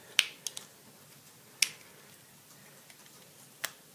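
Small screwdriver tips clicking against the metal shield and plastic release tabs of a Lexus OEM HID ballast socket as the tabs are pressed to free the shield: a handful of sharp, separate clicks spread over a few seconds.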